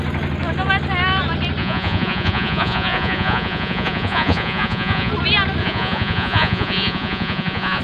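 Motorboat engine running steadily with a low, even hum while the boat is under way, with a woman talking over it.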